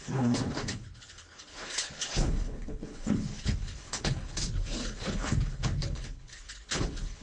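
Repeated banging and rattling of a metal mesh cage door in a police van's cell as a man hits and kicks it, with a man's shouts between the blows.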